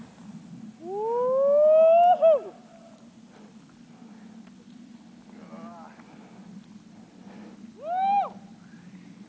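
A person whooping with excitement: one long whoop that glides up in pitch for about a second and a half and then drops, starting about half a second in, and a shorter rising-and-falling whoop near the end, over a steady low hum.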